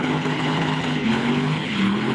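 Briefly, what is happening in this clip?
Drift cars sliding sideways: engines rev up and fall back again and again as the throttle is worked, with tyres squealing under the wheelspin.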